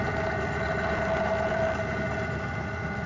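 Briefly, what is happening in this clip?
Benchtop drill press motor running steadily with a whine, swelling a little now and then as the bit cuts, drilling holes in the cleaver's steel tang.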